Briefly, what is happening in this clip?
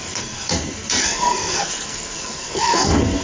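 A metal slotted spoon stirring a thick ketchup-and-tomato masala in a metal wok over a steady sizzle of frying, scraping and knocking against the pan several times.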